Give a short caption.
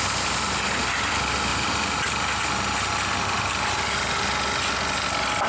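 Small gasoline engine of a power screed running fast and steady, over a background of general machinery noise.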